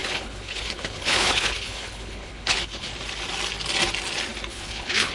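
Thin tissue-paper sewing pattern pieces crinkling and rustling as they are smoothed flat and handled, in a few short bursts.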